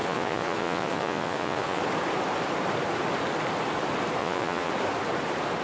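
Fast-flowing stream rushing over rocks: a steady, even whitewater rush with no changes.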